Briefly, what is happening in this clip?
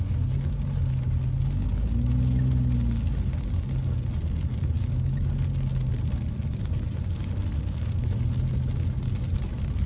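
A car driving on a rain-soaked road, heard from inside the cabin: the engine hum rises and falls in pitch over a steady rumble of tyres on wet pavement, with rain ticking on the windshield.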